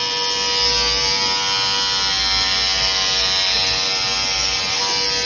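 Xiaomi Grooming Kit Pro body trimmer running with its body-grooming head against leg hair: a steady electric buzz that holds one pitch, really loud.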